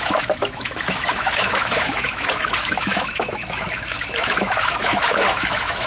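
Water splashing and trickling in a large metal basin as raw chicken pieces are rubbed and rinsed by hand and lifted out dripping, with many small irregular splashes.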